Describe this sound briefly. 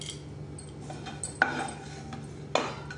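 Spatula scraping and knocking against a nonstick frying pan and a plastic bowl while stir-fried drumstick leaves are scooped out, with three sharp knocks.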